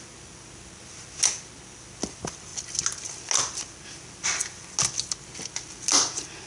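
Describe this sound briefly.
Iceberg slime being poked, stretched and squeezed by hand.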